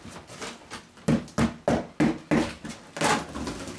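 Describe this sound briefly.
Cardboard shipping box being pulled open and handled.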